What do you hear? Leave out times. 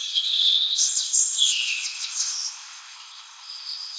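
A small songbird singing phrase after phrase of fast, high trills and chirps.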